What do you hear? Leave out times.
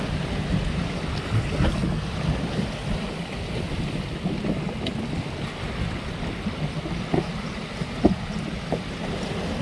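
Sea surf washing over a rocky shoreline, with wind buffeting the microphone.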